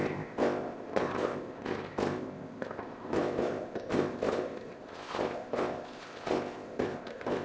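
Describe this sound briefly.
338-shot fireworks cake firing continuously.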